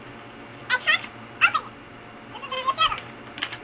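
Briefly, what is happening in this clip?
Plastic razor packaging being pried and pulled open by hand: a string of short squeaks and crackles.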